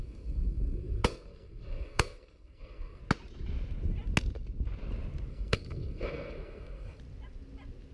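Five sharp shotgun reports, irregularly spaced about a second apart, over a steady wind rumble on the microphone.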